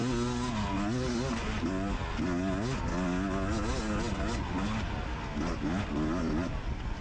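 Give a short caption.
Beta RR 250 Racing's single-cylinder two-stroke engine, fitted with an S3 high-compression head, under way on a dirt trail: its revs climb and drop again and again as the throttle is opened and closed.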